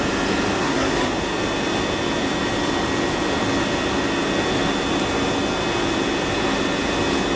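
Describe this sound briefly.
Southeastern Class 375 Electrostar electric multiple unit standing at the platform, its onboard equipment giving a steady hum and rush of air with a few high held tones.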